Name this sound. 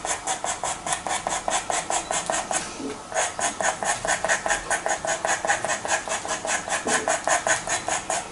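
pastel pencil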